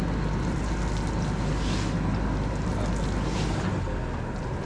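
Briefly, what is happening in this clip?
Fishing boat's engine running steadily, a low drone, with a few brief noises from the deck over it.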